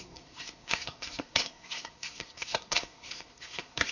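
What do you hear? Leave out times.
Deck of oracle cards being shuffled by hand.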